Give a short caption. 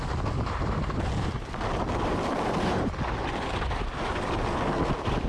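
Wind buffeting the microphone of a skier's camera, with the steady hiss and scrape of skis sliding over packed snow on a downhill run.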